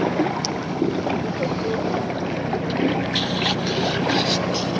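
Water lapping and gurgling around a kayak on calm water, with a few short splashes of paddle water from about three seconds in, over a steady low hum.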